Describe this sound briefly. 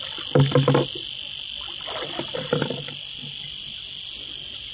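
Frogs and insects calling.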